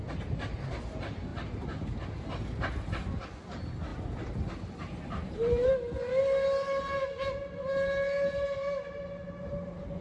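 Passenger cars rolling past on a steel trestle, the wheels clicking rhythmically over the rail joints. A little past halfway, the Reading 4-8-4 steam locomotive 2102 sounds its steam whistle in one long blast of about five seconds.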